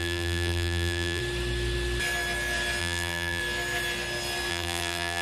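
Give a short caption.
Table saw running steadily and ripping plywood sheets to width: the saw's motor hum sits under the rasping noise of the blade cutting through the wood.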